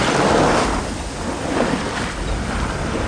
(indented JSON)
{
  "title": "Plouézec, France - Navigation voilier - 23.04.22",
  "date": "2022-04-23 12:19:00",
  "description": "Navigation en voilier au large de Paimpol. Allure du prêt, mer relativement calme. Enregistré avec un coupe ORTF de Sennheiser MKH40 coiffées de Rycote Baby Ball Windjammer et d'une Sound Devices MixPre3.",
  "latitude": "48.79",
  "longitude": "-2.94",
  "timezone": "Europe/Paris"
}